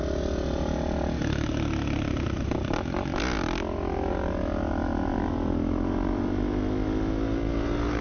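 Supermoto motorcycles running along at riding speed, heard from the rider's own bike with wind on the microphone. A short gust of wind noise comes about three and a half seconds in, and in the last few seconds one engine's note climbs steadily as the bike accelerates.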